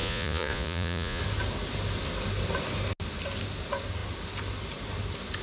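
Sauce sizzling faintly in a pan on the stove, over a steady low hum, with a few light clicks of a utensil against the pan.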